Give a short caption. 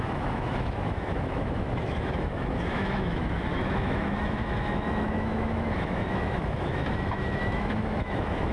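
Rally car engine running hard at speed, its pitch climbing and dropping several times with gear changes and throttle, heard on board over steady tyre and gravel noise.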